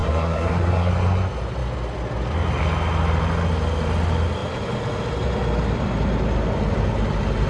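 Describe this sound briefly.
Tatra six-wheel-drive trial truck's diesel engine running steadily under load as the truck crawls through mud.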